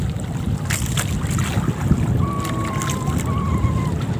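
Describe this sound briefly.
Small outrigger fishing boat's engine running low and steady, with wind on the microphone and sea water around the hull.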